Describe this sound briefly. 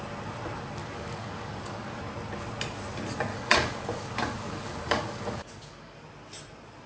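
Chopped onion and garlic sizzling in oil in a pot.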